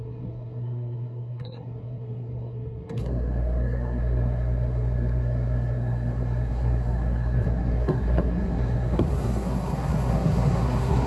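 Portable air conditioner's rotary compressor kicking on about three seconds in, over the low hum of the blower on low speed: a sudden deep hum with a whine that rises in pitch for about a second and then holds steady as it comes up to speed. Near the end the whine stops with a sharp click and a rougher rushing noise takes over.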